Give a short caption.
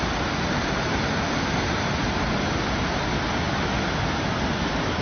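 Looking Glass Falls in high flow after rain: a steady, unbroken rush of a large waterfall plunging into its pool.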